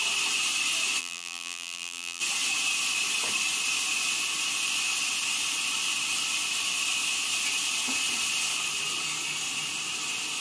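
Sawmill band saw running without cutting, giving a steady high-pitched hiss, with a couple of faint knocks from the log being handled.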